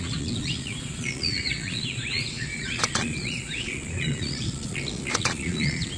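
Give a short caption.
Many wild birds chirping and calling all through, over a steady high-pitched buzz and a low rumble. Two sharp clicks.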